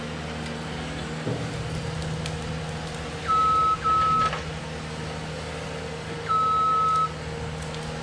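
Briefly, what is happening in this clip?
Caterpillar 257B compact track loader's diesel engine running steadily.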